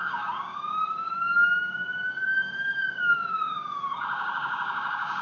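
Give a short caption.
Ambulance siren sounding a rapid yelp.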